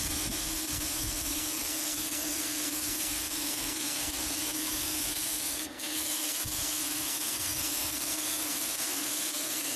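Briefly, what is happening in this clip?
Apollo Pro 5 LE HVLP turbine sprayer spraying BIN primer: a steady hiss of air and atomised primer from the gun, with a steady low hum underneath.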